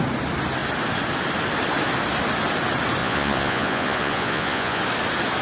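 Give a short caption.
Muddy floodwater rushing over a weir, a steady heavy rush.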